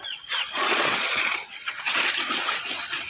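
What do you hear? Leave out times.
Dry banana leaves and grass rustling in several loud bursts as they are pushed through.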